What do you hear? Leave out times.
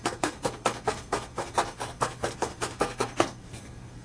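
Felting needle jabbing rapidly through wool roving into the paper template beneath, tacking the fibres down.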